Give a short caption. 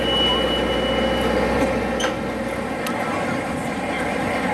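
Steady hum of a standing passenger train with its diesel locomotive idling.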